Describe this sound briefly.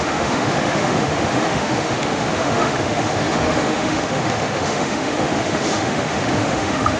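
Muddy, fast-flowing river rushing steadily.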